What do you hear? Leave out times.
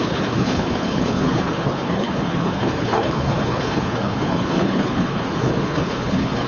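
Steady running noise of a fruit-packing line's bin-handling machinery: roller conveyors and a wet bin dumper working, with a few light knocks.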